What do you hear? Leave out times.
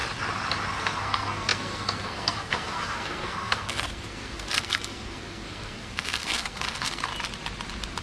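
Supermarket aisle ambience: a steady low hum and hiss, with scattered clicks and rustles.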